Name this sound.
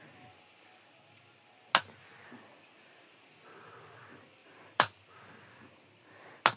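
hand tool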